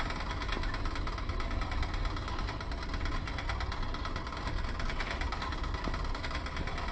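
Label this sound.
engine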